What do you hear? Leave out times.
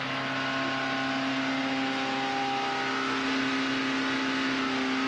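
A car engine running steadily at a constant speed.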